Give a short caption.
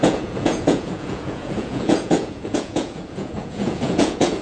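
Seoul Subway Line 4 electric train pulling into a station.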